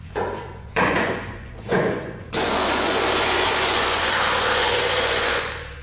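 Pneumatic impact wrench running down a truck-bed mounting bolt: three short bursts, then a long run of about three seconds that tapers off, and one more short burst near the end.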